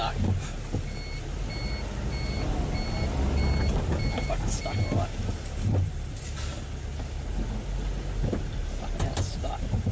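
A vehicle's reversing alarm beeps seven times at an even pace over a low engine rumble: the stuck truck is in reverse, trying to back out of the river.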